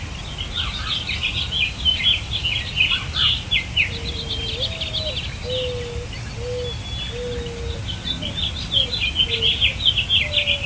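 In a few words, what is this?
bird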